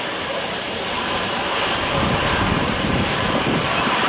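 Jet engines of an Embraer E-Jet airliner on final approach, a steady rushing noise that grows slightly louder as the plane closes in. Wind and rain on an umbrella over the microphone are mixed in.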